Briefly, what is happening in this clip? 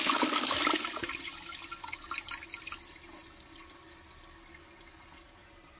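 Flush of a 1943 Sentry Sanitary Corporation forward-trap washdown toilet bowl fed by a Standard 4050 tank.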